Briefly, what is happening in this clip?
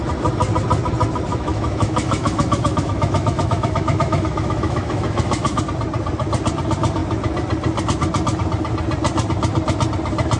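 Vintage Landini hot-bulb (testa calda) single-cylinder tractor engine running at idle, a steady, rapid put-put of evenly spaced beats that does not change in speed.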